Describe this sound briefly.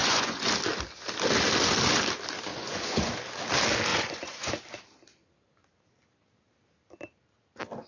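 Packing material being torn and crumpled in several short bursts.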